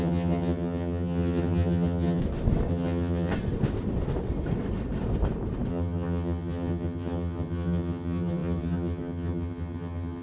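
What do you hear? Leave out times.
Passenger train coach running on the rails, heard from its open door.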